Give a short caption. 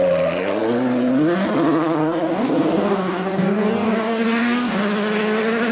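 A World Rally Car's turbocharged engine is driven hard past the spectators, its revs climbing and dropping repeatedly with the gear changes.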